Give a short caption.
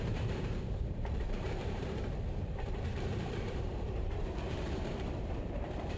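Freight train passing close by: autoracks, covered hoppers and boxcars rolling on steel wheels, clicking over the rail joints in a loud, steady, rhythmic clatter.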